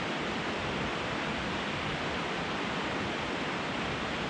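Steady, even rush of water from a large waterfall.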